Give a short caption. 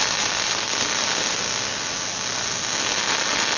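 MIG welding arc crackling steadily as build-up weld is laid on the steel frame.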